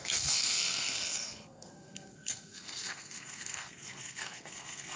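A fishing cast: a high hiss of line paying out that fades away over about a second, then a single sharp click about two and a half seconds in.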